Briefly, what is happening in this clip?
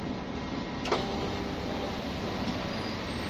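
Scania G460 truck's 13-litre inline-six diesel running at low speed, heard from inside the cab as a steady low rumble while the truck creeps forward.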